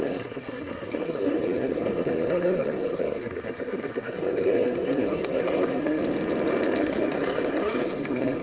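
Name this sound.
RC crawler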